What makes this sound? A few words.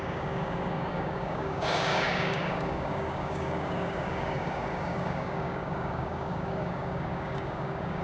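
locomotive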